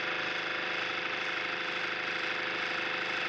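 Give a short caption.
Steady mechanical whirring with a fast, even rattle over a constant hum, like a small machine running at a steady speed.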